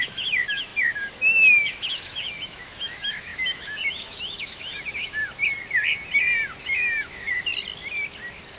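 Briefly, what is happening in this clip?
Songbirds singing in a dense run of quick chirps and warbles, with brief gaps between phrases.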